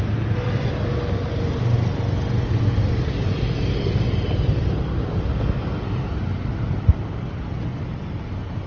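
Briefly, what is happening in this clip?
Street traffic: a steady low hum of cars running along a city avenue.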